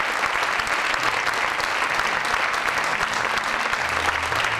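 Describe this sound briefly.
Concert audience applauding steadily, a dense even clatter of many hands clapping.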